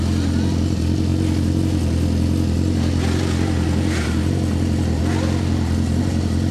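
Sport motorcycle engine idling, loud and steady, with no revving.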